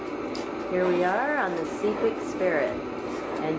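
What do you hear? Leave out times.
A motorboat engine running steadily, with a low hum under water and wind noise.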